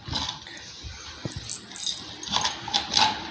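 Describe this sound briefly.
Light clinks and taps as a toddler handles a plastic ice cream tub, with metal bangles jingling on her wrists.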